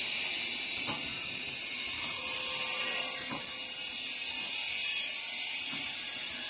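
Automatic can seaming machine and its can conveyor running: a steady high hiss with a few sharp knocks as cans are seamed and moved along the line.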